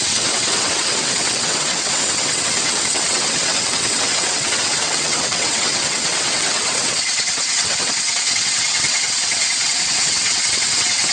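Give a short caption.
Band sawmill running with a rapid steady machine beat.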